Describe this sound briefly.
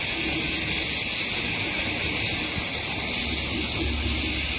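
Smith oxy-LPG jeweller's torch with a size 7 tip, its flame hissing steadily at high regulator pressure as it melts scrap silver in a crucible.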